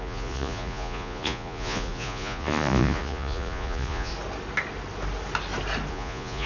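Cloth of a coat rustling and shifting as it is handled, with a few light clicks and one louder rustle about two and a half seconds in, over a low steady hum.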